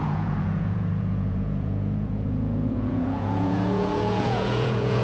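Car engine accelerating hard past on the road: its pitch climbs for over a second, then drops sharply as the vehicle goes by near the end.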